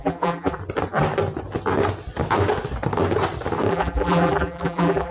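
Inflated latex balloon being handled up close while its untied neck is twisted shut: a dense run of irregular rubbery rubbing, creaks and small knocks.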